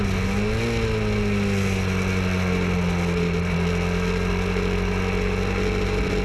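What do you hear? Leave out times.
KTM 690 Duke's single-cylinder engine running hard on track, its pitch rising and dipping several times with throttle and gear changes through the corners, over steady wind noise.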